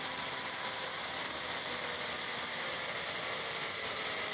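Black & Decker cordless drill running steadily at constant speed, boring an angled pilot hole for a deck screw into wood.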